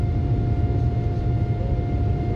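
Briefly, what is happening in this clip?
Boeing 787-9 Dreamliner heard from inside the cabin during the climb after takeoff: a steady low roar of the jet engines and airflow, with a constant whine held above it.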